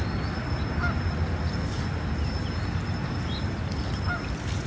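A few faint, short waterfowl calls over a steady low rumble.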